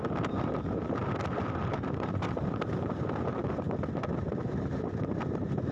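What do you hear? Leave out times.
Wind buffeting and rushing over a phone's microphone held at the open window of a vehicle travelling at highway speed, over a steady rumble of road and engine noise, with frequent short crackles from the wind gusts and a faint steady whine.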